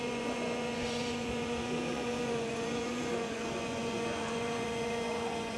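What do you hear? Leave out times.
RC model excavator's motor giving a steady whine as its upper body swings round.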